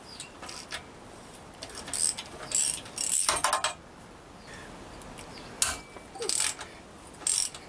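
Socket ratchet clicking in repeated short bursts while undoing the exhaust header pipe fastenings on a motorcycle engine.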